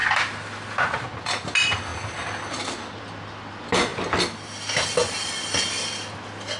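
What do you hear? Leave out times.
Kitchen items handled on a granite countertop: metal ladles and spoons clinking and rattling in their utensil holder, and a stone mortar and other things knocking down on the stone. Scattered clinks and knocks at irregular intervals.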